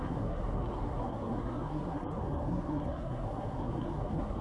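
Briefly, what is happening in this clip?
Steady road noise of a car driving at city speed, heard from inside the cabin: tyre rumble and engine hum.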